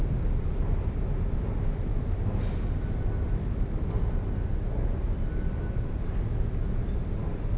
Xinyi Anhe Station, 大安區, Taipei City - walking into the MRT station
walking into the MRT station, Traffic Sound